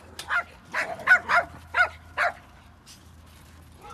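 A dog barking: seven quick barks in about two and a half seconds, then it stops.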